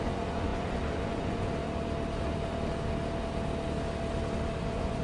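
TVS Apache 200 single-cylinder motorcycle cruising at a steady speed of about 65 km/h, its engine running evenly under wind and road noise. A thin steady whine runs underneath.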